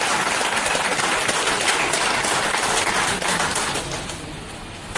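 Audience applauding, a dense crackle of many hands clapping, which dips briefly about four seconds in and then picks up again.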